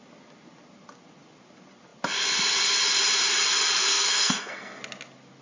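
Bird Mark 8 pneumatic respirator delivering one breath into a test lung: a loud, steady hiss of gas flow that starts abruptly about two seconds in, holds for a little over two seconds, then cuts off and trails away with a few light clicks.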